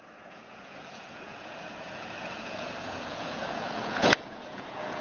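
A road vehicle approaching, its noise growing steadily louder throughout, with one sharp click about four seconds in.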